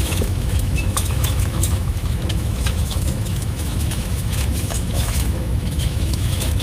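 Ribbon bow and artificial greenery being handled and pressed into a wreath: irregular rustles and light clicks, over a steady low hum.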